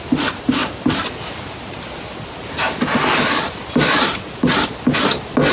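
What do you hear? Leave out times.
Chalk paste being spread and scraped over a silk-screen transfer on a chalkboard with a squeegee, in short rubbing strokes. A few light strokes come first.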